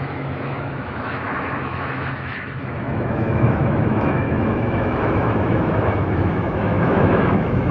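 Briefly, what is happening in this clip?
A twin-engine turboprop airliner flying low overhead, its engines and propellers droning steadily with a low hum.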